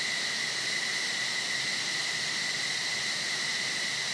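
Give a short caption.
F-15SG's Pratt & Whitney F100 turbofans running at ground idle after start-up: a steady, high turbine whine over a constant rush of jet noise that holds unchanged throughout.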